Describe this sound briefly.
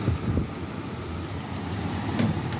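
Coloured pencil shading over paper on a table.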